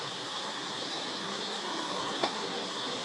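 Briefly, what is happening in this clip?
Steady outdoor background hiss, even across high and low pitches.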